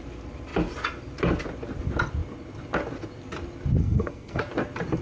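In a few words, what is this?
wet grinder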